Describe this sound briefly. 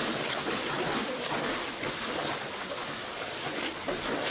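Wet rag mop on a long wooden pole swabbing the hot stone hearth of a wood-fired bread oven: repeated swishing, scraping strokes over a steady hiss as the wet cloth steams on the hot floor. This is the swabbing-out of ash and embers before the loaves go in.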